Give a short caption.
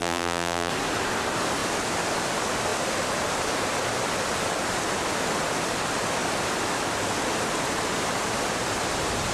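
Steady rushing roar of a mountain waterfall pouring into its pool, an even wash of water noise with no break.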